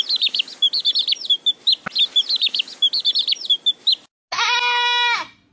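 Baby chicks peeping in rapid, high-pitched chirps for about four seconds, with a sharp click at the start and again about two seconds in. Then a young goat bleats once, for about a second.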